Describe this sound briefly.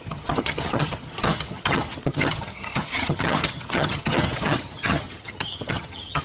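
Knocks, thuds and rattles of an old camper's entry door being worked loose from its frame and taken off.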